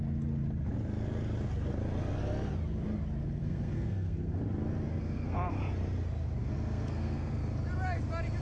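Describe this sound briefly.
A Can-Am utility ATV's engine running hard under race throttle over a rough trail, its revs rising and falling constantly as the rider accelerates, backs off and takes the turns.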